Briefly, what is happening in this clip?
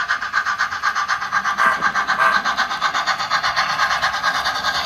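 Sound-equipped model steam locomotive.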